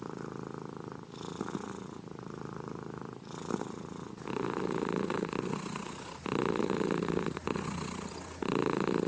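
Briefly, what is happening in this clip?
Tabby cat purring steadily while being petted.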